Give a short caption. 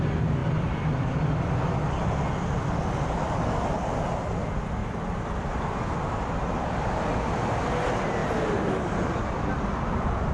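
Road traffic on a multi-lane road.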